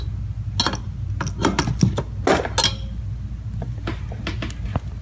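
A wrench clicking and clinking on brass compression-fitting nuts as they are loosened and backed off: scattered light metallic clicks, the loudest a few about two to three seconds in.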